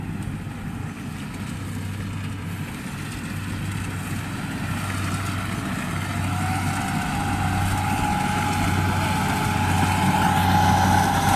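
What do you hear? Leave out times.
Kubota combine harvester running as it cuts rice, a steady engine hum that grows louder as the machine comes closer.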